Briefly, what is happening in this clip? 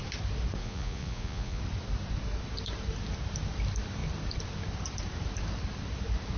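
Red fox eating, heard as faint, scattered wet clicks and crunches of chewing over a steady low hum.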